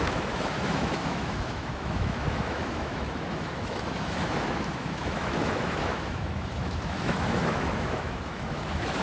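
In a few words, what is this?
waves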